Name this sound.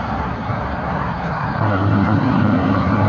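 traffic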